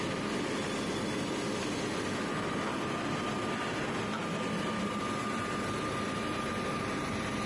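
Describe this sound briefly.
Boehringer VDF DUS 560 CNC lathe running with its spindle and chuck turning and no cut being made: a steady mechanical running noise.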